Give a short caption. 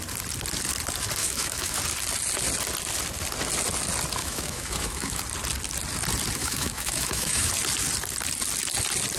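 Footsteps crunching and squeaking through fresh snow as someone walks, with a steady hiss of snow and wind behind them.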